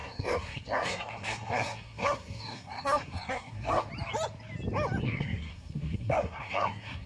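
A dog barking in a fast, steady string, about two to three barks a second, with a pause of about a second and a half past the middle before the barking picks up again.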